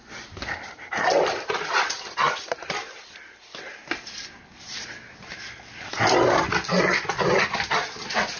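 Rottweiler growling and barking in rough play as it mouths a person's hand, in irregular bursts, loudest about six seconds in.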